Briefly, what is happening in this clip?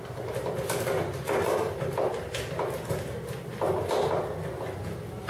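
Screwdriver driving in the small screw that holds a motorcycle's plastic side cover, with a few scattered clicks and light knocks from the tool against the screw and panel, over a faint low hum.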